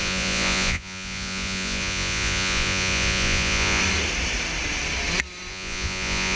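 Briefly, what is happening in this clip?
Rotax DD2 kart's 125cc two-stroke single-cylinder engine, heard onboard.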